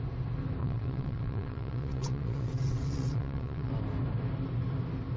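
Steady low rumble of engine and road noise inside a Kia Morning city car's cabin, cruising at expressway speed. A brief faint high hiss a little past halfway.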